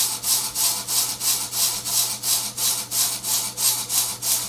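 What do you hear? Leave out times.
Small motor-driven rotary switch chattering as its brushes make and break the 12-volt circuit through two microwave oven transformers in series.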